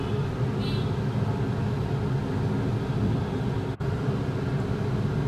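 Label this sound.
spoon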